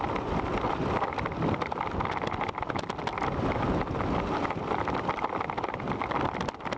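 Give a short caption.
Wind buffeting the microphone of a camera riding on a moving bicycle, a steady rushing noise, with frequent small knocks and rattles from the bike rolling over the paved path.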